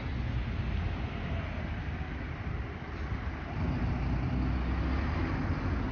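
Road traffic passing close by: a bus at the start, then a car, with a steady low engine drone that grows louder about halfway through as the car goes past.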